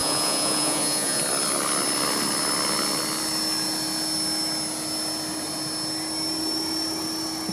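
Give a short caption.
Thunder Tiger Mini Titan electric RC helicopter flying: a steady high-pitched motor and gear whine with rotor-blade noise.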